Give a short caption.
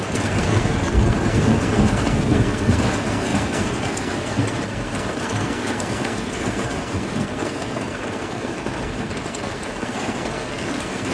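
Steady rain.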